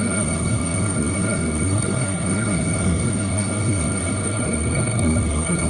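Helicopter in flight, heard from inside the cabin: a steady, heavy rotor-and-engine rumble with several constant high-pitched whines over it.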